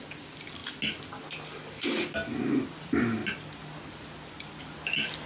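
Eating sounds close to the microphone: wet chewing and lip-smacking, with scattered small clicks of a knife and fork on a plate.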